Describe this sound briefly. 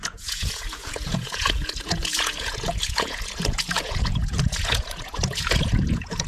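Water splashing and trickling in an irregular, uneven run.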